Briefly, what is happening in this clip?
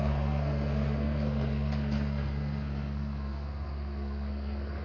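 John Deere tractor's diesel engine running steadily under load as it pulls a disc harrow through the soil.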